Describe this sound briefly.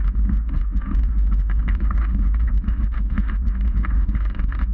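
Mountain bike riding a dirt trail, heard through an action camera: steady wind rumble on the microphone and tyre noise, with frequent small clicks and rattles from the bike over bumps.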